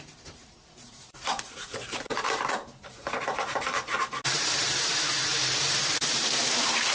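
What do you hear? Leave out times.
A sponge and a small brush scrubbing a glass shower enclosure and its niche.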